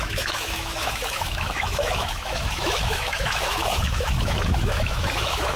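Lake water lapping and splashing in small waves at the shoreline, a busy run of small irregular splashes over a low rumble.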